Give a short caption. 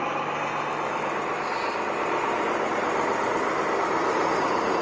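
Radio-controlled model trucks driving, their engine sound simulation playing a truck engine that slowly rises and falls in pitch.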